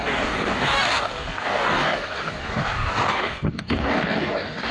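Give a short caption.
Skis sliding and scraping over snow: a hissing noise that swells and fades.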